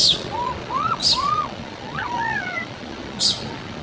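A bird's sharp, high chirp that sweeps downward, given three times, with several softer rising-and-falling calls between them.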